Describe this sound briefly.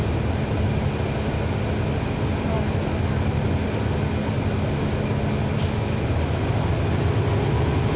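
NABI 40-foot transit bus with a Cummins ISL9 diesel engine, running steadily.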